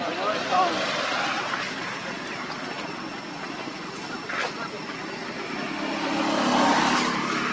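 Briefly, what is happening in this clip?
Road traffic noise with voices mixed in.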